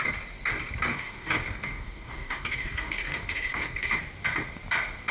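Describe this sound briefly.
Rail-mounted bobsled car running along its track.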